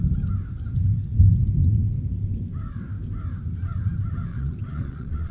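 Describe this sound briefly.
Electric rotary hammer with a chisel bit chipping into a soft sandstone wall.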